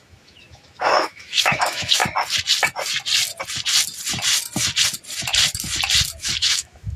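Stone roller on a Bengali grinding stone (shil-nora) grinding white mustard seeds, poppy seeds and green chillies. It makes rhythmic gritty scraping strokes, about two a second, starting about half a second in.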